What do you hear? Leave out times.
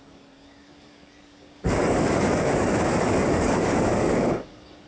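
Hot-air balloon's propane burner firing overhead.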